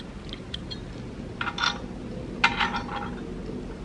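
Small cast iron toy stove and its little pots being handled: a few faint clicks, then two short scrapes about a second apart.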